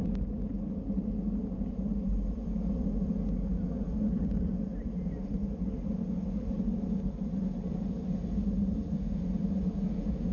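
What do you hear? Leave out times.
Steady wind and road rumble from a camera riding on a racing bicycle at speed, low and unbroken, with faint ticks over it.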